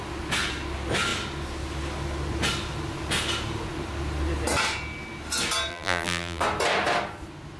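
Hammer striking a steel bench frame on a steel welding table: about a dozen irregular metal knocks, some ringing briefly, with a quick run of blows between about five and a half and seven seconds in.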